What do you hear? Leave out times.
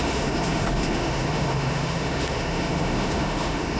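A steady low hum with a few soft clicks and small mouth sounds of someone eating.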